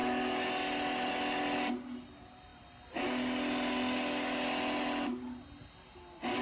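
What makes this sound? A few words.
steam whistle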